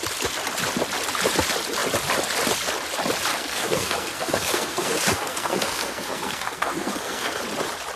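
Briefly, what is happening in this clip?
Bare feet wading and splashing through a shallow stream.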